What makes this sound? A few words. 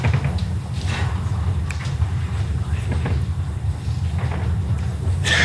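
applause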